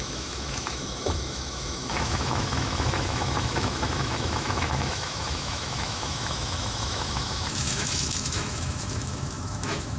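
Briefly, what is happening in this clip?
Broth boiling in a pot, a steady bubbling.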